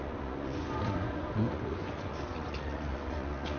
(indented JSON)
{
  "title": "returning to the Alexanderplatz TV tower in winter, Aporee workshop",
  "date": "2010-02-01 13:37:00",
  "description": "radio aporee sound tracks workshop GPS positioning walk part 6 winter 2010",
  "latitude": "52.52",
  "longitude": "13.41",
  "altitude": "43",
  "timezone": "Europe/Tallinn"
}